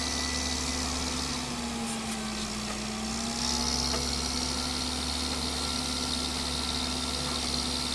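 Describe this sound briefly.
Diesel engine of an Ajax Argo 4500 self-loading concrete mixer running steadily with a deep rumble.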